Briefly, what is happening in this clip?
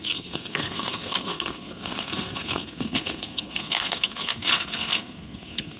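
Dry leaf litter crackling and rustling with many scattered sharp snaps, as someone moves through it picking mushrooms from the forest floor.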